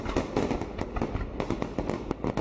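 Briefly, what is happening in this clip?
Fireworks display.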